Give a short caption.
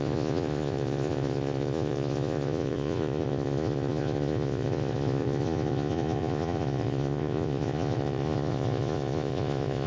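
Custom hillclimb motorcycle engine idling steadily, a loud, even drone with no revving.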